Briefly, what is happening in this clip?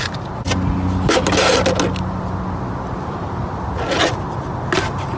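Milwaukee M12 cordless drill running at steady speed with an even whine as it bores into the thin plastic bottom of a water jug.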